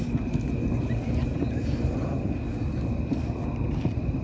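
Wind rumbling on the microphone, with a thin steady high whine and a few faint, scattered pops of distant fireworks.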